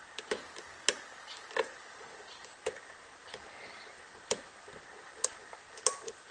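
A dozen or so small, sharp metallic clicks at uneven intervals: a hook pick tapping and lifting the pins of a Buffo cylinder lock under a tension wrench during single-pin picking, with the core held in a deep false set.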